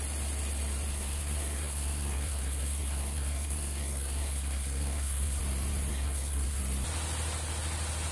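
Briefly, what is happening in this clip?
Large band sawmill running and sawing a wide trembesi (rain tree) slab: a steady low drive hum under a constant hiss of the blade in the wood. The tone shifts abruptly a few times.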